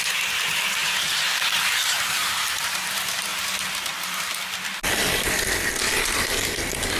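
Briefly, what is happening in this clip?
HO scale model train running on its track: a steady rolling rumble of the locomotive's motor and the coaches' wheels, with many light clicks of wheels over rail joints.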